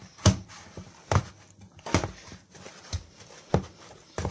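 Hands kneading soft yeast bread dough in a metal bowl: about six pressing, slapping strokes, each a soft thud less than a second apart.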